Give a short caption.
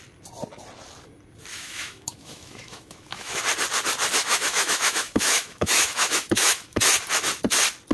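Uncooked rice being winnowed in a flat woven-bamboo winnowing tray.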